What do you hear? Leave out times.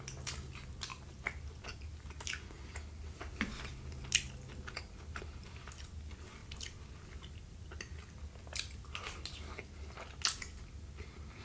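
Close-miked chewing and biting: mouthfuls of crusty garlic cheese bread and creamy fettuccine Alfredo, with irregular crunches and wet mouth clicks over a low steady hum.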